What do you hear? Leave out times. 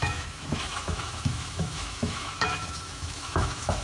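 Celery and pineapple sizzling in a stainless-steel frying pan as a wooden spatula stirs and tosses them, with frequent sharp knocks of the spatula against the pan, some leaving a brief metallic ring.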